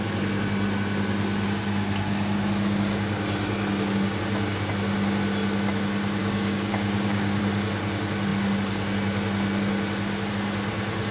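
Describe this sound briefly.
An engine idling steadily, a low, even hum that does not change.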